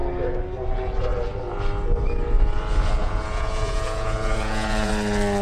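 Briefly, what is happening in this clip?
Propeller engines of large RC model warbirds flying past.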